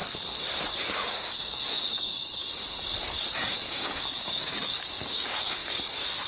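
Footsteps of someone walking on the ground, irregular and soft, over a steady high-pitched drone of insects.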